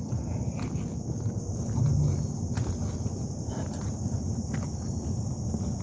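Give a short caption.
Steady high-pitched chorus of crickets, with footsteps on a paved road and rumble of the moving handheld microphone underneath.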